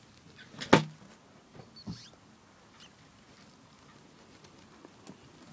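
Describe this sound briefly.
Scattered light clicks and rustling in shredded-paper nest bedding as a mother rodent shifts over her newborn pups.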